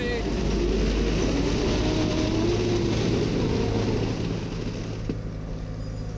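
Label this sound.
excavator engine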